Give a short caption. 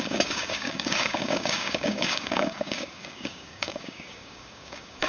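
Hands tossing diced raw potatoes and peeled garlic cloves with spices in an enamel bowl, the pieces clicking and rustling against each other and the bowl.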